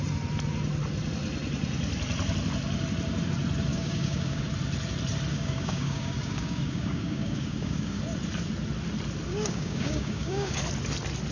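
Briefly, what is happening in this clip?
A steady low motor drone.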